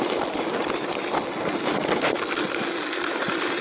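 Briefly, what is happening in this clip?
Mountain bike rolling down a gravel creek bed.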